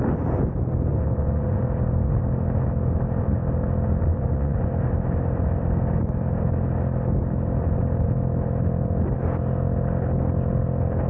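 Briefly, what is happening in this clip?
Motorcycle engine running at a steady highway cruise in fifth gear, about 64 mph, under a constant rush of wind and tyre noise on the wet road.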